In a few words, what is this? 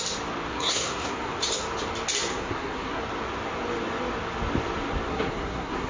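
ratchet strap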